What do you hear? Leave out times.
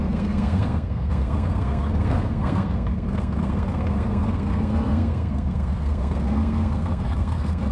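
Drag race car engine running loudly and steadily.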